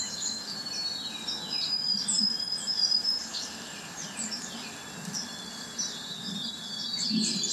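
Small birds chirping and calling: many short, high chirps and quick downward-sliding notes, with a few brief whistled notes held on one pitch.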